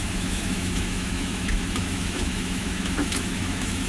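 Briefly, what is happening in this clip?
Flatbread sizzling on a hot flat iron griddle (tawa), a steady hiss with a few sharp clicks of a metal spatula against the griddle. A steady low hum runs underneath.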